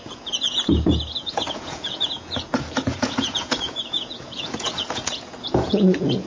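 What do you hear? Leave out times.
A box of week-old chicks peeping steadily, a constant stream of short, high cheeps.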